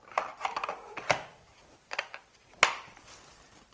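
Irregular clicks and knocks of a steel manual impact screwdriver being handled and laid into its moulded plastic case, the sharpest knock about three seconds in.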